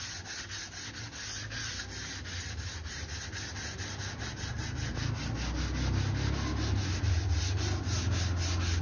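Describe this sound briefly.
Body filler on a car door being dry-sanded by hand with a sanding pad.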